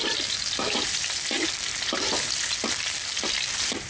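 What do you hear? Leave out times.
Chopped garlic, chili and spring onion frying in hot oil in a steel wok, a steady sizzle with a metal spatula clacking and scraping against the pan as they are stirred.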